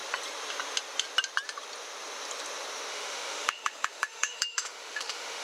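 Mapo tofu simmering in a wok on a camping gas stove: a steady hiss with small pops and bubbles. About four seconds in comes a quick run of ringing metal clinks as a small stainless cup is emptied into the wok.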